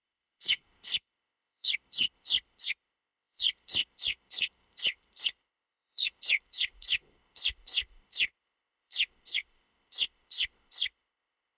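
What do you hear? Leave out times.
Baby chicks peeping.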